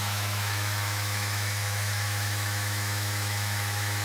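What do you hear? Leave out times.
Mirka DEROS 5 mm electric random orbital sander running steadily, its interface pad sanding a painted metal gutter.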